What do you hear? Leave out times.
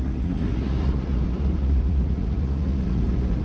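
Semi truck's engine and road noise inside the cab while driving: a steady low rumble.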